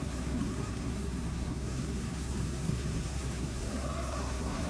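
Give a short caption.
Steady low rumble of motor-vehicle engines running, even in level throughout.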